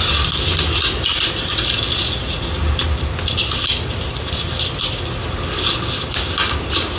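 Origami paper being folded and creased by hand: faint, scattered crisp crinkles and ticks at irregular moments.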